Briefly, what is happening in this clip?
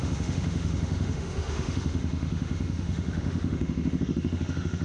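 A small engine running close by with a fast, steady low throb amid street traffic.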